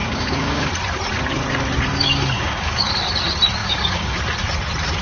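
Steady trickle and splash of water falling into a garden pond, with faint bird chirps about halfway through.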